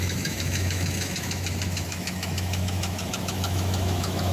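Kubota DC70 rice combine harvester's diesel engine running steadily close by, a rapid rhythmic clatter from the machine over its steady drone.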